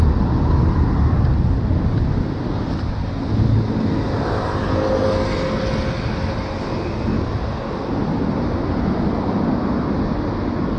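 Street traffic heard from a moving bicycle: a steady low rumble, with a passing motor vehicle's engine rising and fading from about three and a half to six and a half seconds in.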